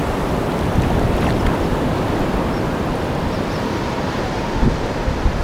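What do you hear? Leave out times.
Surf breaking and washing up over wet sand: a steady rushing hiss of water.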